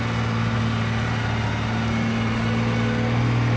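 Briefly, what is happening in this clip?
Nissan Safari 4WD winching itself up a muddy slope: a steady, unchanging drone from the front winch and engine working under load.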